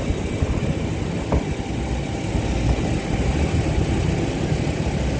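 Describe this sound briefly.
Wheel loader's diesel engine running steadily.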